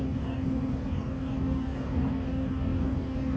Dunkerque Port Freycinet Mole 4 - DK Port Freyc Mole 4
Dunkerque, Port Freycinet, Mole 4, noises from repair docks across the basin. 2 x Rode NT2A, RME Quadmic, EMU 1616.